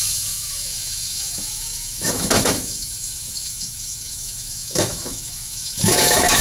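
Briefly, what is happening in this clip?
Hot oil in a wok sizzling loudly as a live snakehead fish goes in, settling to a steady hiss.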